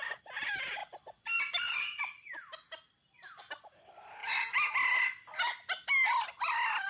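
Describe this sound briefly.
Free-range chickens clucking in quick runs of repeated calls.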